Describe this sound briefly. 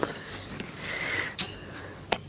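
Handheld phone being handled: scattered light clicks and taps.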